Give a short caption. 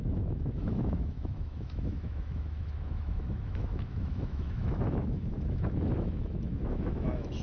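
Strong gusty wind buffeting the microphone: a loud low rumble that keeps swelling and easing.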